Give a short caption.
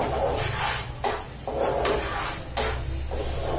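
Wooden spatula stirring and scraping a paste of onion, ginger, garlic and tomato frying in oil in a metal pan, with irregular knocks and scrapes against the pan.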